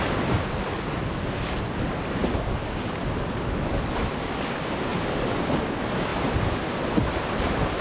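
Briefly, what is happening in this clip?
Whitewater rapids rushing loudly around a kayak, with splashes as waves break over the bow.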